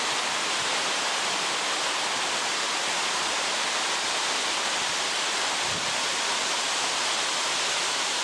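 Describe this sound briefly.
Waterfall pouring down a rock face into a plunge pool: a steady rush of falling water.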